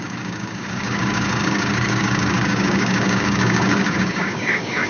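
13-inch South Bend metal lathe running under a heavy cut, its carbide cutter taking about 80 thousandths off aluminium. The steady machine hum grows louder about half a second in. In the second half a higher chirp repeats about three times a second.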